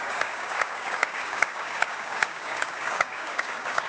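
Audience applauding: a dense, even wash of clapping with individual sharp claps standing out.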